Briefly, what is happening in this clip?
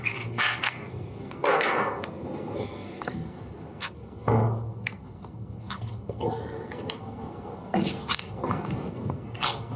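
Roll of brown gummed paper tape being unrolled and handled over a wooden board: scattered rustles, rips and knocks.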